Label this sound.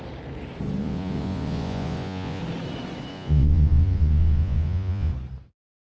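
rumble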